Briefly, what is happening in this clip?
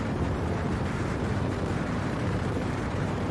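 A 30 hp long-tail boat motor and a 24 hp mud motor running at speed together, a steady loud engine drone with water rushing under the hulls.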